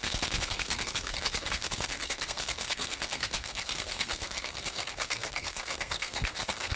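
Ice cubes rattling and slamming inside a metal cocktail shaker as a Gimlet is shaken hard, in a rapid, even rhythm of clattering strikes. The shaking stops abruptly right at the end.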